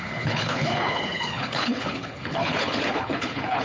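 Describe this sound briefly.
Hydraulic excavator's diesel engine running under load as its bucket scrapes and knocks among broken concrete road slabs, with repeated clanks and a few short, high squeals.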